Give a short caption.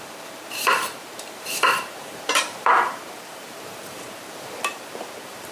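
Chef's knife slicing a cucumber on a wooden cutting board.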